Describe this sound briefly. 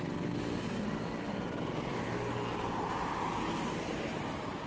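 Highway traffic.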